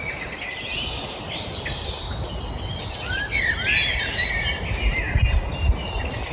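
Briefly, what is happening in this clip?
Spring dawn chorus: many songbirds singing at once, with short rising and falling notes overlapping throughout.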